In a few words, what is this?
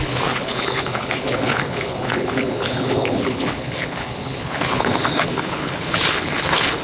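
footsteps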